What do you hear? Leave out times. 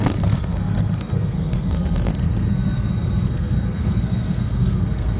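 Cabin noise of a Bombardier Challenger 350 business jet on its takeoff roll: a loud, steady low rumble of the twin Honeywell HTF7350 turbofans and the undercarriage, with a thin high whine.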